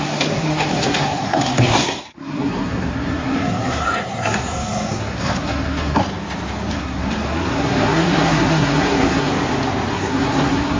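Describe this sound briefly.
Natural-gas automated side-loader garbage truck emptying carts: the engine revs up and falls back again and again as it drives the hydraulic lifting arm, with clanks of the cart against the arm and body.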